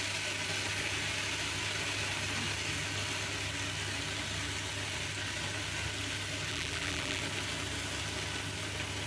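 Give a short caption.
Julienned new potatoes, green beans and ham sizzling steadily in a frying pan as they are stir-fried with chopsticks.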